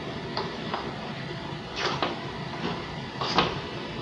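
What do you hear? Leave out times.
A spoon tapping and scraping against a pot while cooked basmati rice is stirred: light, irregular clicks.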